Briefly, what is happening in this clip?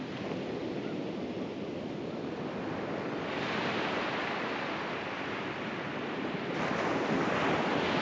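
Small, gentle ocean waves breaking on the beach and washing up the sand.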